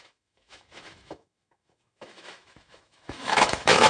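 Bubble wrap rustling and crinkling as a cardboard box is worked out of it, in short scattered crackles and then a louder, longer rustle near the end as the box slides free.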